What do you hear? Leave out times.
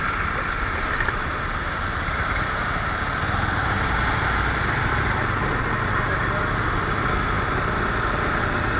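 Motorcycle running steadily on the road, a steady low rumble under a noisy hiss.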